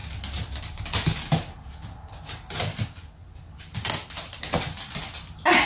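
Small Yorkie-Pomeranian dog playing on a hard floor: irregular light clicks and taps of its claws, with faint metallic jingling from its collar and the rustle of the paper towel it is tugging.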